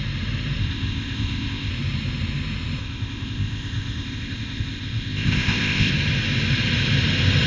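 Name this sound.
model jet engine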